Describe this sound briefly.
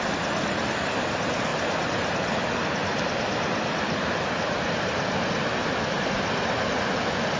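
Steady loud rushing noise.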